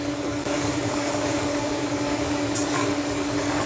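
Steady motor hum with an even hiss over it, like a kitchen fan running, and two faint clicks near the end.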